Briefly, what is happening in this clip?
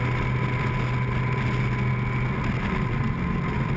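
Racing car engine at speed, heard from the open cockpit. Its note climbs slowly and eases back as the car goes through the corners, loud and unbroken.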